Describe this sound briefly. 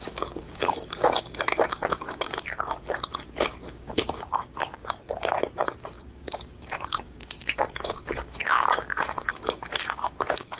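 Close-miked mouth sounds of ice cream mochi being bitten and chewed: a dense, irregular run of sticky smacks and clicks.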